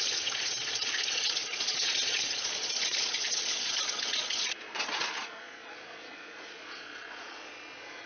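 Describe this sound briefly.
Kitchen faucet running onto a gutted fish held in the hands over a stainless steel sink, water splashing as the fish is rinsed.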